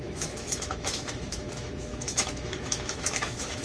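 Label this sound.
rustling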